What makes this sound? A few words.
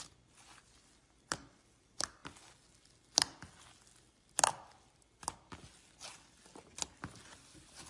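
slime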